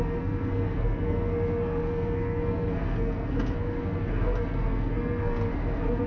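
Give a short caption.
Valtra 154e tractor's diesel engine and hydraulics running the Kesla 144ND loader crane, heard inside the cab: a steady low drone with a high whine that wavers slightly as the crane is worked.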